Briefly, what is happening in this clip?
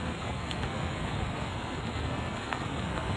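Steady, even hiss of background noise, unchanging throughout.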